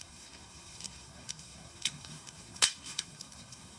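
Wood fire crackling: a handful of sharp pops and snaps at irregular intervals, the loudest near three seconds in, over a steady low hum.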